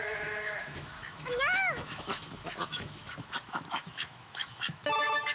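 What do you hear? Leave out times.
Farm-animal calls: rapid duck-like quacking with several longer drawn-out calls, one of them rising in pitch.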